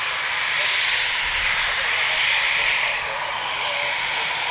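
Eurofighter Typhoon's twin EJ200 jet engines at taxi power: a steady high-pitched whine over a loud hiss.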